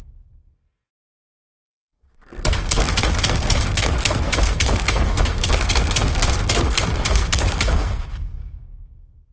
Sound effects > Animals
custom monster footstep charging sounds 09122025
custom giant footstep charging.
humongous, big, hulk, beserker, stomp, step, giant, sprinting, heavy, beast, orc, demon, dinosaur, creature, monster, sprint, charging, giagantic, fantasy, huge, prehistoric, running, animal, animalistic, footstep, foot